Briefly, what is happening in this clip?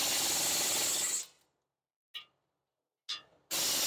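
Impact wrench driving in and tightening the brake caliper bracket bolts: a few short bursts.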